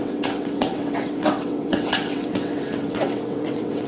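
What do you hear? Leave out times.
A metal fork mashing hot boiled potatoes with cream in a ceramic bowl.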